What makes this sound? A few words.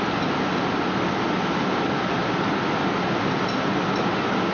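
background noise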